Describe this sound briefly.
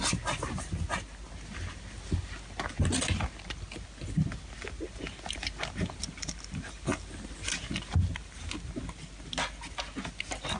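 Newborn Bedlington terrier puppies suckling at their mother's teats: irregular wet smacking and sucking clicks, with a few louder bumps now and then.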